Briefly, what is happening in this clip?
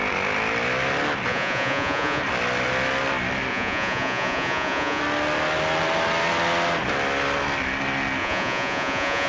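Sport motorcycle's engine, heard from a camera mounted at the rear exhaust.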